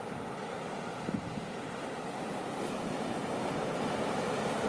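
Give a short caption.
Surf breaking and washing up a sandy beach.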